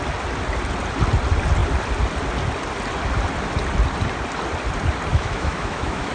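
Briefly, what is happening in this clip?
Creek water running steadily over rocks, with uneven low gusty rumbles on the microphone.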